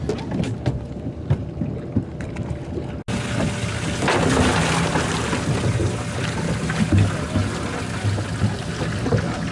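Rushing water and wind noise aboard a moving fishing boat. About three seconds in, the sound cuts out for an instant and comes back louder.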